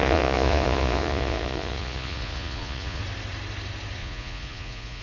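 Diesel locomotive engine running with a steady low rumble, fading out gradually.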